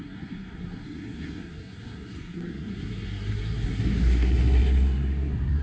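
A motor vehicle with a low engine note passes close by. It grows louder from about halfway through, is loudest about four and a half seconds in, then falls away.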